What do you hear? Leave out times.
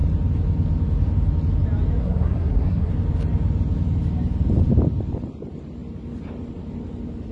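Wind buffeting the microphone outdoors over the steady hum of an idling truck engine.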